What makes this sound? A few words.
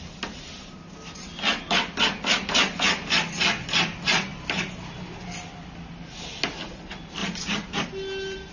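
rubbing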